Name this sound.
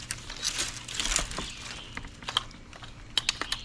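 dead branches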